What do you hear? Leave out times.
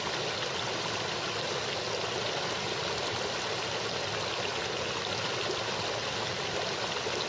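Shallow, partly frozen brook babbling steadily as it flows over rocks between ice shelves.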